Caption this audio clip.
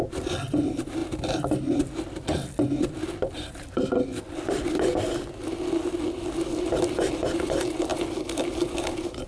I used a Zoom H4n Pro capsule mic to record a wooden mortar and pestle. I filled it with bird seed (small seeds) and used a variety of techniques to grind the seed down. I also tapped the sides of the mortar with the pestle. This sound is in mono.